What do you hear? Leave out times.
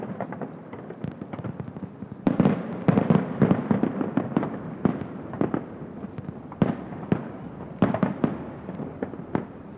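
A fireworks display.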